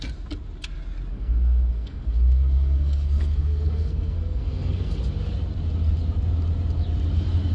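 BMW E36 driving off, heard from inside the cabin: a low engine and road rumble that grows louder about a second in, drops briefly, then carries on with a slowly rising engine note. A few light clicks near the start.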